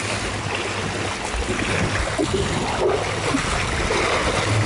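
Outdoor seashore ambience: a steady rush of wind and water noise with a low hum underneath, and a few faint murmured voices between two and three and a half seconds in.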